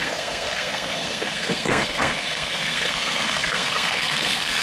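Steady rush of river water, with two sharp knocks about two seconds in, the first louder.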